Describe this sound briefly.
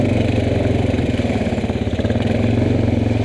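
Kymco MXU 500 quad bike's engine running while riding, its pitch rising and falling several times as the throttle is opened and eased.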